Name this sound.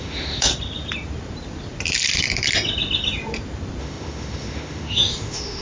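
bird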